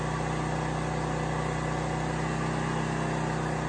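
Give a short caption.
Small portable generator engine running steadily with an even hum.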